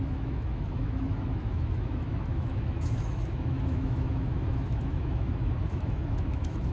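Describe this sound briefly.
Steady road and engine noise of a car driving through a highway tunnel, heard from inside the cabin as a low, even drone.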